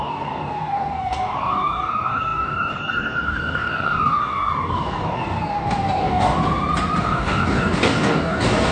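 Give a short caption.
An emergency-vehicle siren wails.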